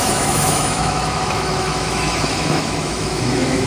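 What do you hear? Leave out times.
Pipe haul-off machine running, its chain-driven crawler tracks and drive motors giving a steady mechanical whirr with faint whining tones that come and go.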